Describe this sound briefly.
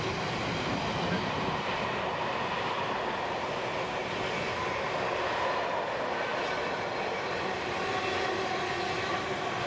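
Long intermodal container freight train rolling past on flat wagons: a steady rumble and rattle of wheels on rail.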